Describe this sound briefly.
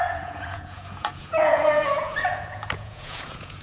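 Beagles baying in repeated bursts of barks and bawls, on the scent trail of a rabbit they have just struck.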